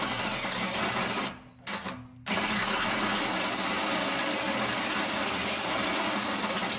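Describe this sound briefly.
Handheld cordless drill with a step bit boring through the steel top edge of a tractor loader bucket, opening up a pilot hole. The drill runs in long stretches and stops several times.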